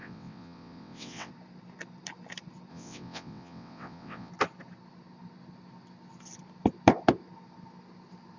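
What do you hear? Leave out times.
Plastic card holder and trading card being handled: light scattered clicks and rustles.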